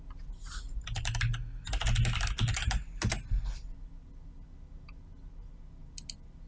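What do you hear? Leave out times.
Computer keyboard typing.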